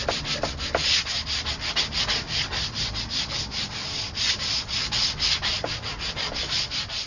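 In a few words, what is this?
wood scraper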